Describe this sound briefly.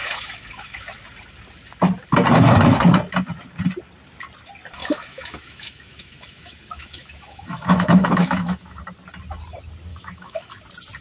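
Shallow stream water splashing and sloshing as a dense mass of eel-like fish thrashes and is grabbed by hand.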